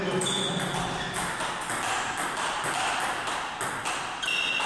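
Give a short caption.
Table tennis ball hit back and forth with bats and bouncing on the table in a practice rally, a steady run of quick, sharp clicks.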